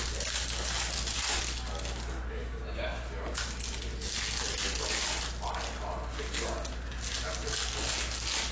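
Foil trading-card pack wrappers crinkling and tearing as Panini Prizm football packs are opened and the cards slid out and handled, in short bursts over a steady low hum.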